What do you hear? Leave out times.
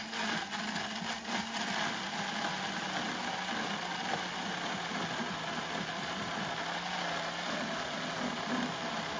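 High-speed blender, a few short beeps as it is set.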